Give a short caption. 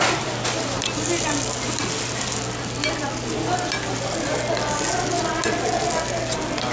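Batter sizzling in the cups of a hot cast-iron chrysanthemum-bread mold, with sharp, irregular clicks of a metal spatula tapping the pan as red bean paste is dropped into each cup, over a steady low hum.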